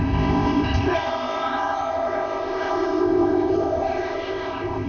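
Diesel freight locomotive passing close by with its engine running low. About a second in, its air horn sounds, held steady for about four seconds, then stops just before the end.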